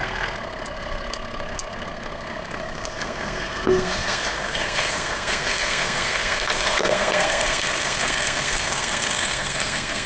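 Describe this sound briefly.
Car engine idling low and steady as the car rolls slowly over objects.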